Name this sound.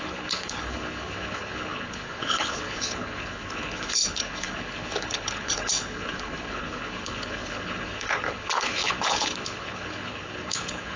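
metal tools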